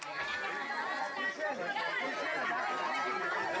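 Several people talking at once, overlapping voices with no single clear speaker. A brief drop-out just after the start, where the sound cuts off for a moment.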